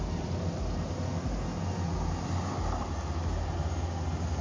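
Komatsu PC200 hydraulic excavator's diesel engine running steadily, with a deep, even rumble.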